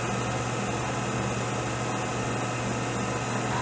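Milling machine spindle turning a large slot cutter slowly in back gear, a steady hum with a faint high whine, running free just before the cutter bites into the barrel's breech.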